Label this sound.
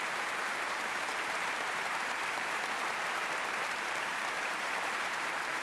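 applause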